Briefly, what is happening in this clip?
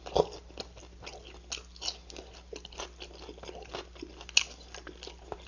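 Close-miked chewing and biting of crispy fried chicken wings.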